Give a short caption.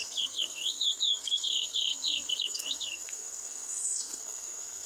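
Curió (chestnut-bellied seed finch) singing in three bouts of rapid, quickly repeated notes.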